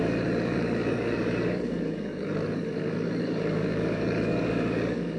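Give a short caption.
Homemade tractor's engine running under load while the tractor is stuck in mud.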